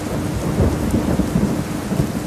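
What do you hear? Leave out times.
Steady rain falling.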